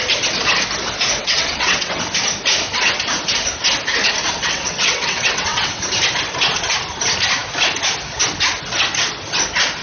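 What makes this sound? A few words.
loom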